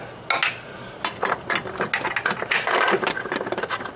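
Steel bolts and washers clinking and rattling against a transmission crossmember and mount as they are fitted by hand: irregular small metallic clicks, busiest about three seconds in.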